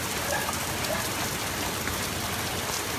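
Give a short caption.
Steady rain falling during a thunderstorm, an even hiss with scattered sharper drop ticks; no thunderclap stands out.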